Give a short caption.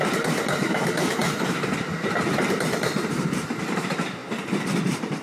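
Amtrak passenger cars rolling past, their steel wheels clicking rhythmically over rail joints with a steady rumble underneath.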